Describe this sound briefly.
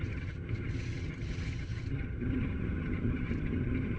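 Piaggio X9 Evo maxi-scooter riding at road speed: a steady engine drone under heavy low wind rumble on the onboard microphone, the engine note shifting slightly in pitch as the speed changes.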